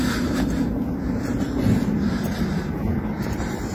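Low, steady rumble of distant road traffic.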